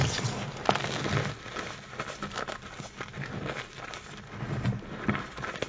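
Reformed gym chalk being crushed and crumbled by gloved hands in a bed of chalk powder: irregular crunchy, gritty crumbling.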